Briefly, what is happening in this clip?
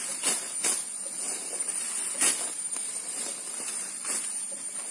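Grass and undergrowth rustling and crackling with irregular sharp snaps as fodder grass is cut by hand with a sickle, over a thin, steady high-pitched whine.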